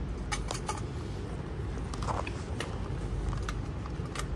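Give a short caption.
Thin crumpled metal sheet being handled and pushed into the steel jaws of bolt cutters.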